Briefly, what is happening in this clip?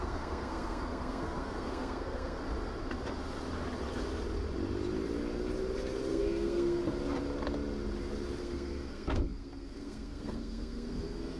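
A steady low rumble heard from inside a car.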